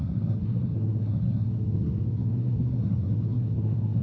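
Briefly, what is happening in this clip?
Touring motorcycle engine running at a steady cruise, a low, even drone with the rush of air and road beneath it and no change in revs.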